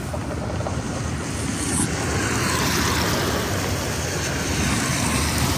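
Steady hiss of heavy rain and wet-road traffic on a city street, growing a little louder about one to two seconds in.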